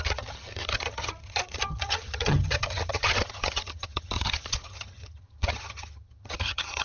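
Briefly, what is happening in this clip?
Crinkling plastic carrier bag and squeaky scraping of a polystyrene foam takeaway box as it is handled and opened.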